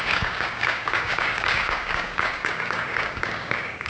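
Congregation applauding, a patter of many hands clapping that dies away near the end.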